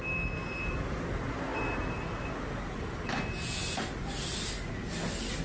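Aftermarket power tailgate on a Mitsubishi Grandis closing, with a high beep sounding several times while it moves. About three and a half seconds in it shuts with two sharp clicks as the latch catches, followed by a pulsing hiss.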